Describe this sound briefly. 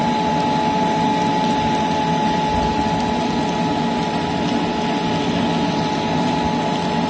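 Homemade bottle vacuum cleaner driven by a DC brushless computer cooling fan.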